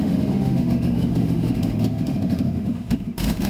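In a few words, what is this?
car engine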